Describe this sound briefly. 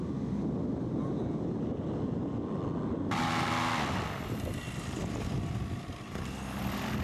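Paramotor trike's engine and propeller running.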